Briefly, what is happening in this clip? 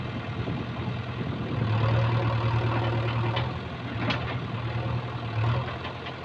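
JCB 3DX backhoe loader's diesel engine running steadily.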